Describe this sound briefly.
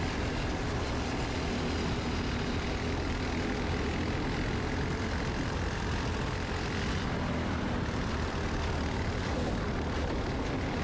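Onboard sound of a Briggs & Stratton LO206 single-cylinder four-stroke kart engine running at racing speed.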